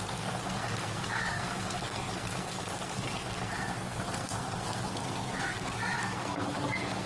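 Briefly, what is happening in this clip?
Egg omelette frying in hot oil in a nonstick pan: a steady sizzle with scattered faint crackles.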